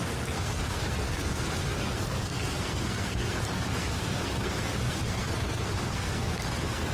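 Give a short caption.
Steady rain falling, played as a rain ambience track.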